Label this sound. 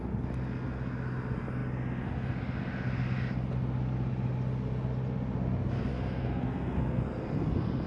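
engine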